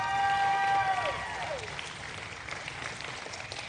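Audience applauding, with one long cheering call from a crowd member over the first couple of seconds.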